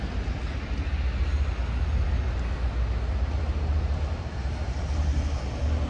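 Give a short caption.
Steady low rumble of outdoor background noise with no distinct event in it.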